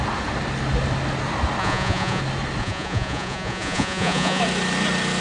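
Steady low hum of a vehicle engine running, with people talking in the background. A little over three and a half seconds in, it gives way to a slightly higher, steadier hum.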